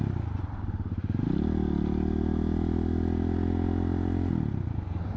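Hawk 250's single-cylinder four-stroke engine, fitted with an aftermarket JFG exhaust, running under way. The engine note falls about a quarter second in, climbs again about one and a half seconds in and holds steady, then falls off again near the end.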